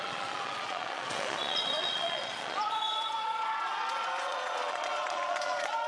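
Volleyballs being hit and bouncing on a busy tournament floor in a large echoing hall, with players shouting and calling out. A short high whistle sounds about two seconds in, and from about three seconds on several voices hold long shouts over one another.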